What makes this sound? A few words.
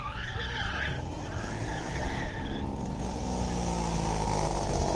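car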